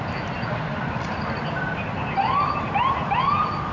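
An emergency vehicle's siren gives three short rising whoops, one after another, starting about two and a half seconds in, over a steady low rumble.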